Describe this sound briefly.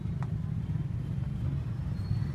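Busy street traffic, mostly motorbike engines running at low speed in a congested road as a steady low rumble.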